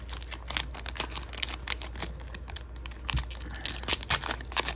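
Foil wrapper of an Upper Deck Synergy hockey card pack crinkling and tearing as it is peeled open by hand, a quick run of small crackles and short rips.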